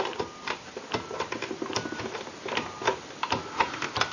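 Push-button keys on a touch-tone telephone keypad being pressed one after another to dial out: a run of irregular plastic clicks. Several presses carry a short steady beep.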